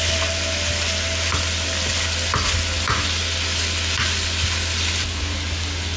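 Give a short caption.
A metal spoon breaking up ground beef in a nonstick frying pan, giving irregular sharp clicks and taps against the pan, with the faint steady sizzle of frying underneath.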